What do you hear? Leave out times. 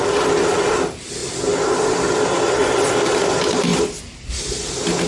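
Can of expanding spray foam dispensing through its straw nozzle into a hole in a cooler's hollow wall, a steady hiss as the foam fills the cavity and pushes air out.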